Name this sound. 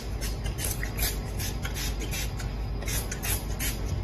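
spray bottle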